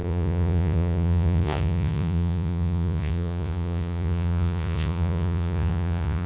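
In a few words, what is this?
armour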